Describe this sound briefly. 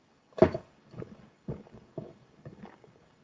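Tin snips cutting through thin aluminium plate: a series of sharp snaps as the blades bite and close.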